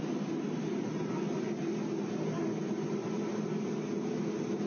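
Rice mill machinery running: a loud, steady mechanical noise.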